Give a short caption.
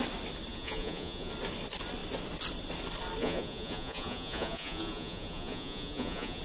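Crickets trilling steadily and high-pitched in the background, with scattered sharp clinks of a metal spoon against ceramic bowls while eating.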